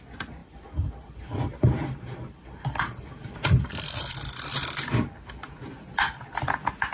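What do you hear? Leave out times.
Mamiya C330 Pro twin-lens reflex camera being worked by hand: a series of small mechanical clicks.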